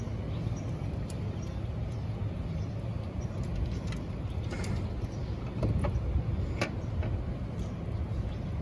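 Steady low rumble of city street traffic, with a few faint clicks scattered through it.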